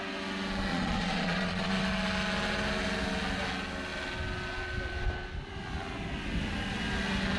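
Radio-controlled scale model helicopter in flight, its rotor and drive giving a steady pitched hum and whine. It swells to its loudest about two seconds in as it passes, then eases off before growing again near the end.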